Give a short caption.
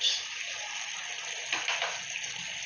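Mutton pieces sizzling faintly in an open pressure cooker, a steady soft hiss.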